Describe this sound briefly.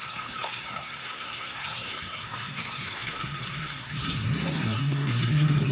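Water from a hose pouring and splashing into a koi tank.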